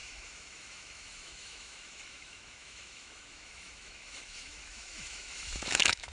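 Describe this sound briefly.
Sea water sloshing and rushing past a surfboard-mounted camera as the board moves through the surf, with a low rumble underneath.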